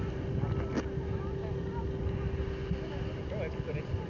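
Low rumble of outdoor wind buffeting a camcorder microphone, with faint distant voices, a steady faint hum and a sharp click about a second in.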